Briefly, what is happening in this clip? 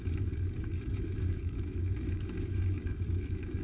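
Steady low rumble of wind and road vibration picked up by a camera mounted on a road bike's handlebars while riding over paved streets, with a few short clicks and knocks.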